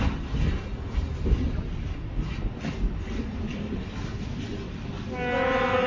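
A steam locomotive on the move, a low rumble with uneven knocks; about five and a half seconds in its whistle starts, one steady held note.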